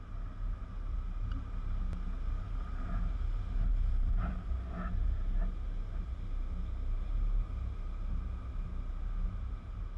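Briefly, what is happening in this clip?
Wind rumbling and buffeting on the microphone, over the steady wash of surf breaking on the beach.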